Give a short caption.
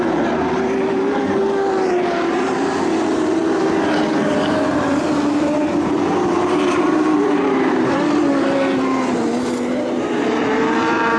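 Several Lightning Sprint cars racing on a dirt oval, their engines running hard at high revs, the overlapping engine notes rising and falling as the cars pass.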